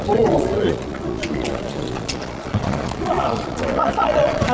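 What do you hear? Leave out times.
Men's voices shouting and calling across a football pitch during play.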